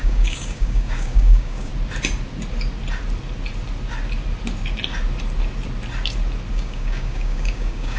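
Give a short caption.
Close-miked chewing of fried banana.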